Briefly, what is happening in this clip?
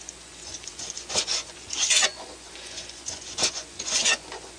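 Kitchen knife slicing a block of yellowfin tuna into sashimi on a cutting board.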